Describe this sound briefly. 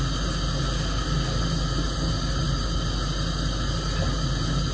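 Steady background hum and hiss, even throughout with no distinct events.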